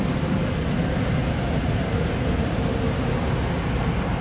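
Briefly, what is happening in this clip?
Steady low drone of a ferry's engines and ventilation machinery heard on the open deck, an even rushing hum with a few faint steady tones in it.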